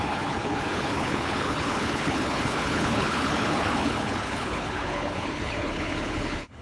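Tipper truck's engine running close by: a loud, steady noise that cuts off abruptly near the end.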